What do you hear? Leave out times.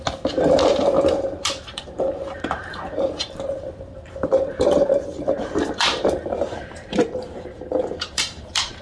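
Rubber treat toy being nosed and rolled across a hardwood floor by a dog, with repeated sharp knocks and clicks as it tips and bumps along.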